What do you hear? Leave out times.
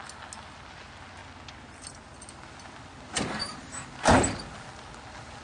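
1972 Buick GS's 455 cubic-inch V8 started up: after a few faint clicks and two short knocks.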